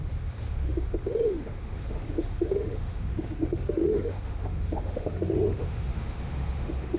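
Feral pigeons cooing, a series of about five throaty, pulsing coos about a second apart, over a steady low rumble.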